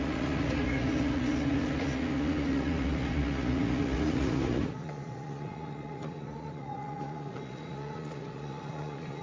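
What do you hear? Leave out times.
JCB 3DX backhoe loader's diesel engine running as the machine drives along a road, heard from the cab.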